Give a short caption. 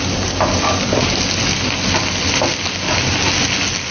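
Chopped onions sizzling in hot oil in a non-stick frying pan, being stirred with a spatula.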